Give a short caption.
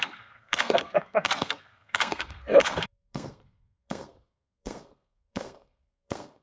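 Suppressed 5.56 rifle firing about five loud shots in quick succession, each with a long echoing tail and a notably loud first-round pop.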